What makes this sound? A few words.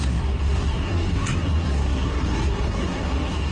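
meat cleaver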